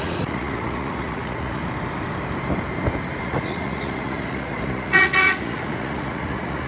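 Steady engine and wind noise of a small motorcycle riding through city traffic. Late on, a vehicle horn toots twice in quick succession.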